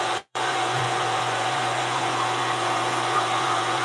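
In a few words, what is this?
thickness planer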